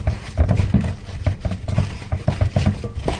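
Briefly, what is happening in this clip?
Baby aubergines being rubbed and tossed by hand with cumin and salt in a glass bowl.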